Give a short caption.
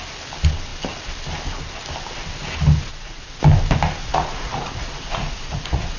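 Puppy pouncing and pawing at a plush toy on a rug: a few separate dull thumps of its paws landing.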